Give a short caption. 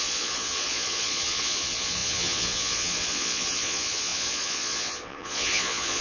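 Sandpaper held in a gloved hand rubbing against a wooden vase spinning on a wood lathe.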